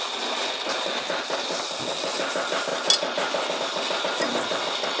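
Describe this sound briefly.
Gas welding torch flame burning with a steady hiss and a fast flutter while it heats a small steel cup.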